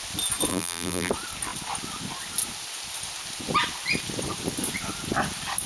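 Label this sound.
dog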